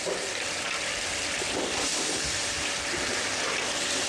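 Sliced pig kidneys in a white wine and anchovy sauce bubbling and sizzling in a pan, with small pops, as the wine cooks off and the sauce reduces.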